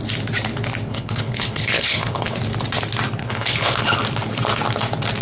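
A foil Pokémon booster pack wrapper being torn open and crinkled by hand, a dense run of crackles and rustles.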